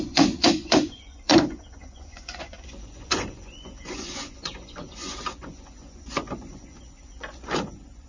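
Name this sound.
bamboo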